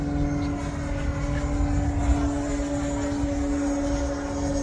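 Electric ducted fan of a radio-controlled Avanti V2 jet running in flight: a steady whine with slowly bending higher tones as the jet passes, over a low rumble.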